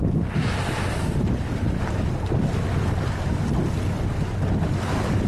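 Wind buffeting the microphone aboard a boat at sea, a steady low rumble over the wash of choppy water. A brief hiss stands out about half a second in.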